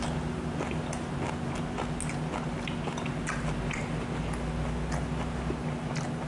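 Close-miked mouth chewing: irregular wet clicks and smacks as a mouthful of fermented skate wrapped with mustard-leaf kimchi and boiled pork is chewed with the mouth closed. A faint steady low hum runs underneath.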